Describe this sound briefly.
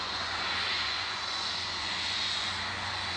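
Boeing 757-200's twin turbofan jet engines running at taxi power as the airliner taxis and lines up on the runway: a steady jet noise with a high whine held throughout.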